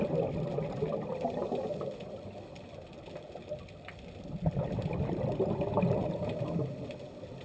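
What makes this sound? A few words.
scuba bubbles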